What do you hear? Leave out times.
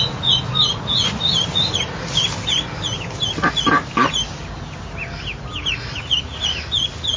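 Newly hatched ducklings peeping.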